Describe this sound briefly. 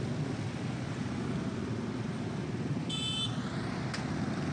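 Many motorcycle engines idling and revving as a crowd of riders pulls away across a railway level crossing.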